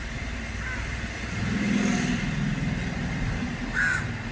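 Engine of a passing motor vehicle, a low hum that swells about two seconds in and eases off, with a few short bird chirps over it.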